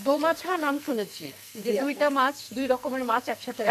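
Chopped onions frying in mustard oil in a pan, sizzling as a spatula stirs them, under women talking.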